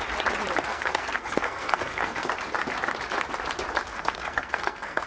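Audience applauding: many hands clapping at once in a dense, steady patter that eases slightly near the end.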